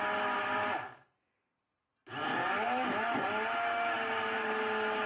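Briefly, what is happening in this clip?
Countertop blender motor running in three bursts, whirring up in pitch at each start.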